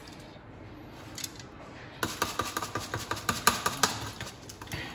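A quick run of light clicks and clinks from kitchenware being handled, starting about two seconds in and lasting about two seconds.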